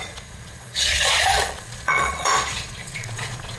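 Water being poured into a curry in a clay pot: a splash of liquid about half a second in, followed by two sharp knocks.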